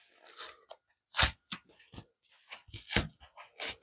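Cardboard book mailer being torn open by hand at its corner: an irregular string of crackles and crunches, with a few sharper, louder ones as the board rips.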